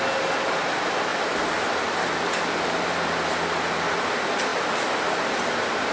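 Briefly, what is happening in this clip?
Cabin noise of a Mercedes-Benz Citaro city bus under way: a steady rush of engine and road noise, with a low engine note that comes and goes as the bus drives through the curves.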